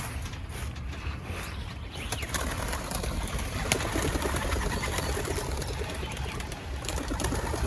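Homing pigeons cooing faintly, with wing flaps as some take off from the loft's landing board.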